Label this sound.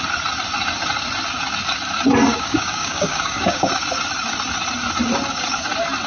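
log saw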